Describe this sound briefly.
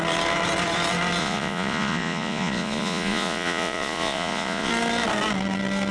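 Peugeot 205 F2012 rally car's engine heard from inside the cabin under hard acceleration, its pitch climbing steadily.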